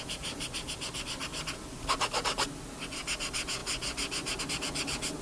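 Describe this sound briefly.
Small hand-held ink blending tool rubbing over coloring-book paper in quick, short scratchy strokes as ink is worked in, with a few louder scrapes now and then.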